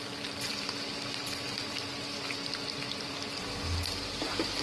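Finely chopped onion, with garlic and curry leaves, sizzling in hot oil in a non-stick kadhai: a steady hiss with small crackles. Near the end a wooden spatula starts stirring, with a low knock.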